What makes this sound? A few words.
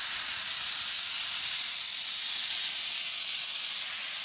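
steam locomotive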